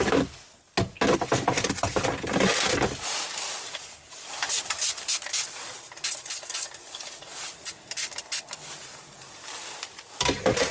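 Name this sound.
plastic bag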